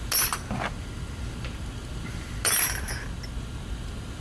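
Loose metal drill bits clinking against one another and the workbench, in two short clusters of clicks: one just after the start and one a little past halfway.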